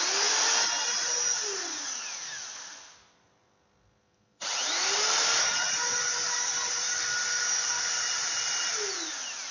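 A 400-watt corded electric drill run twice. Each time it spins up with a rising whine, runs steadily, then winds down with falling pitch as the trigger is let go; the second run lasts about five seconds.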